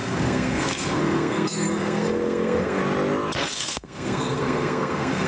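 A short, loud hiss of compressed air vented from a high-pressure airgun fitting, lasting about half a second and cutting off sharply about four seconds in. A steady engine-like drone runs underneath throughout.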